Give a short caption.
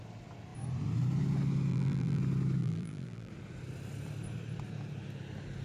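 Cars and pickup trucks rolling past slowly one after another, their engines running at low speed in a steady low hum.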